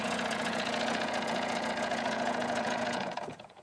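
1979 Evinrude 35 hp two-stroke outboard running steadily with its engine cover on, reading around 86 on a decibel meter. It dies away near the end as it is shut off.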